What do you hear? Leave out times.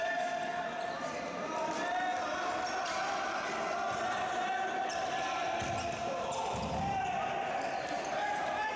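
Handball game in a large indoor hall: players and benches shouting across the court over the ball bouncing on the floor.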